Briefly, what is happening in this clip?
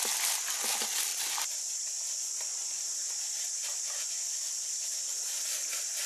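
Plastic-gloved hand squeezing and mixing cooked rice in a metal bowl.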